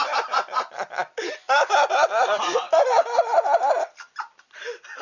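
Young men laughing in rapid fits, dying away about four seconds in.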